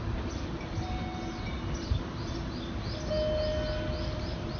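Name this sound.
bird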